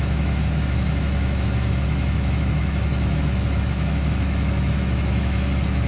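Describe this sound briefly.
Tractor's diesel engine running at a steady speed, an even drone that doesn't change.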